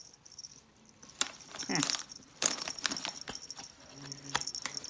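Handling noise from a phone moved against a plush holiday toy: scattered clicks, knocks and soft rustles, with a faint high steady whine that comes and goes.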